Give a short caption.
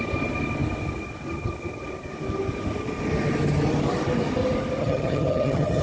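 Z2N double-deck electric multiple unit pulling out of a station. Its traction drive gives a rising whine as it gains speed, over steady high-pitched whines and rumbling wheels on the rails.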